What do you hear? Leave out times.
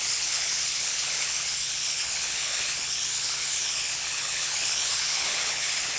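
Pressure washer spraying water: a steady hiss over a low, steady hum.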